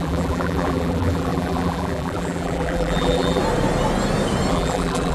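Distant electric multiple-unit train approaching, heard over a steady outdoor background hiss; from about halfway a faint set of high whines from its traction motors rises in pitch and then holds steady.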